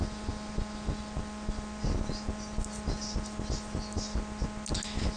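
Steady electrical hum from the recording setup, with a run of irregular low thumps and clicks over it.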